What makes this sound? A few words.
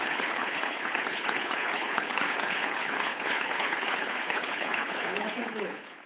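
audience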